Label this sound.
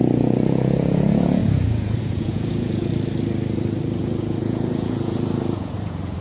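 motorcycle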